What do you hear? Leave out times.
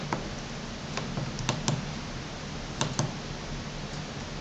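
Navigation keys of a FRITZ!Fon MT-F cordless phone handset clicking as they are pressed to scroll through menus.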